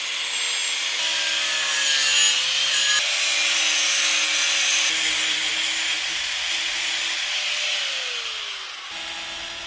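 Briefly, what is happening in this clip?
Corded angle grinder with a cutting wheel cutting through a thin metal plate: a steady grinding hiss over the motor's whine.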